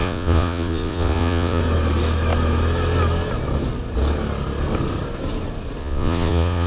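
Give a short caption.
Sport ATV engine running hard on a dirt trail, its pitch rising and falling with the throttle.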